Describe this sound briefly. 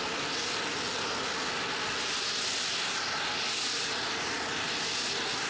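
Steady, loud jet engine noise from a Boeing C-17A Globemaster III during engine start, as the outboard engine on the near wing spools up.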